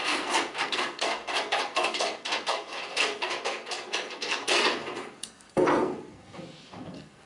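Rapid run of small metallic clicks and clinks, several a second, as a bolt-and-washer assembly is spun out of a plus nut by hand and hardware is handled on the truck bed, with a louder clink about five and a half seconds in.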